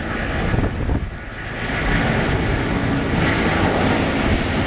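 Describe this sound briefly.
Airbus A330-243's twin Rolls-Royce Trent 700 turbofan engines at takeoff thrust during the takeoff roll and rotation: loud, steady jet noise.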